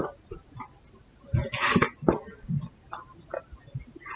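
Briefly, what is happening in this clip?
Tarot cards being handled and stood up one at a time: scattered light taps and clicks.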